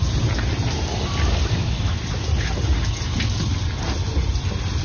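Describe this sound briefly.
Water spraying from a garden hose nozzle onto a sow and the wet concrete pen floor.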